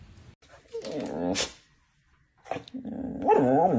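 A dog making a long, drawn-out whining vocal sound near the end, its pitch rising and then falling, as it begs for food. A shorter pitched vocal sound comes about a second in.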